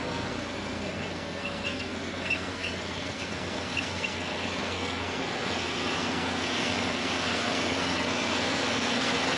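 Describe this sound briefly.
Steady engine drone from a side-by-side utility vehicle driving close behind a John Deere 4440 tractor pulling a John Deere 568 round baler, the machines' sound blended together.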